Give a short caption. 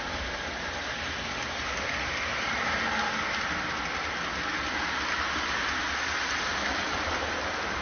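Model train, a Santa Fe Alco locomotive pulling a short string of cars, running steadily around the layout track: a continuous rumble of motor and wheels on the rails.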